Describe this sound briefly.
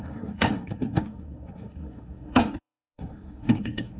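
Handling of computer parts in their plastic and cardboard packaging: scattered taps, clicks and rustles.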